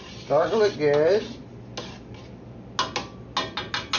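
A spoon stirring a thick mixture in a large stainless steel pan, with a quick run of sharp clicks of the spoon against the pan near the end.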